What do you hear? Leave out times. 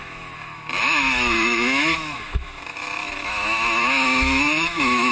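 Honda dirt bike engine revving hard under throttle, its pitch climbing and falling in three loud bursts.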